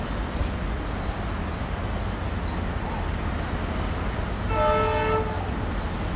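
A distant train horn gives one short blast, under a second long, about four and a half seconds in, over faint background noise with high chirps about twice a second.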